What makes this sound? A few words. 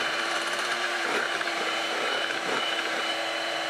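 hand mixer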